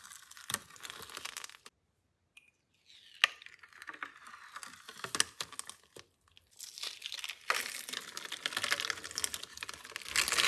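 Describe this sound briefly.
Crackly tearing and crinkling of a thin glitter-coated film as it is peeled off a hard plastic heart-shaped mold, with sharp little snaps. It comes in several short takes separated by brief gaps, and the last stretch is the densest and loudest.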